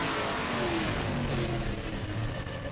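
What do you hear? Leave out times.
Drag car's hemi V8 heard from inside the cockpit.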